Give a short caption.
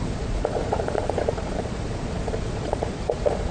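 River water heard underwater through an action camera's waterproof housing in a shallow stream.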